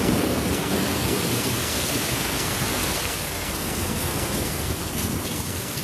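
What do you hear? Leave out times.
Torrential rain pouring steadily onto pavement, standing water and leaves.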